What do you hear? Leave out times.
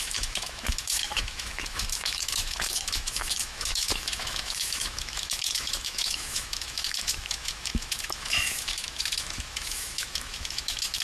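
Computer keyboard being typed on: an irregular run of quick, light key clicks, coming in short flurries.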